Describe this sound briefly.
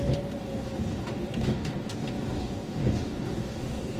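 Diesel express train running, heard from the driver's cab.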